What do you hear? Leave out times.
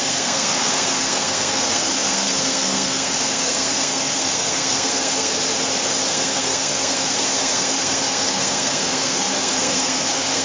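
Niigata HN-80C CNC horizontal machining center running under power while its pallet table traverses: a steady hum with a few held tones and a hiss over it.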